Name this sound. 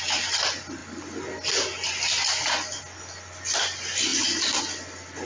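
toy robot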